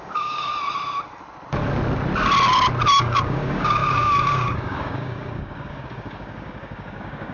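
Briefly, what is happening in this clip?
Motorcycle engine running and wind noise while riding.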